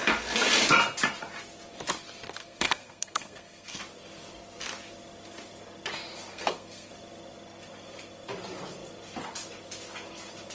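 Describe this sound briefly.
Soup being served from a pot into a ceramic bowl: repeated sharp clinks and knocks of a serving utensil against the pot and the bowl, over a steady low hum.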